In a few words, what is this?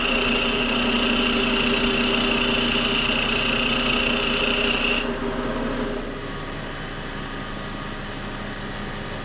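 bench grinder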